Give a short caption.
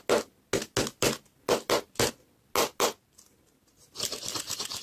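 Candy packaging being handled by hand: plastic wrappers crinkled and torn open, with clusters of sharp plastic clicks and taps.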